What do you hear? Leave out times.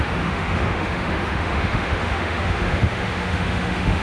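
Steady noise of road traffic from cars passing on a multi-lane city road below, with a heavy low rumble throughout.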